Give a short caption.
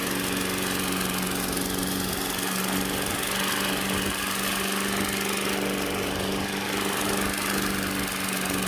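Toro gas walk-behind push mower running steadily while cutting grass.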